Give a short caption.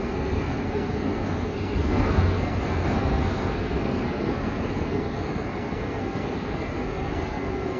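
R142A subway car running on the rails, heard from inside: a steady rumble and rail noise with a faint steady hum.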